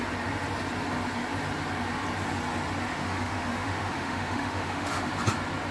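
Steady fan-like mechanical hum, with a couple of soft clicks about five seconds in.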